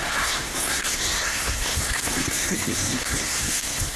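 Scattered light clicks and soft thuds of footsteps and a chain lead clinking as a draught mare is led through grass.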